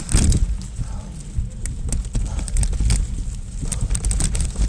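Mountain bike rolling over roots and leaf litter on a dirt trail: the bike rattling and clattering, with sharp knocks as the wheels hit roots, the loudest just after the start and about three seconds in, over a steady low rumble.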